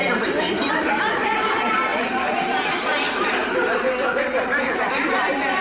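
Many voices talking over one another: the chatter of a crowd of young people.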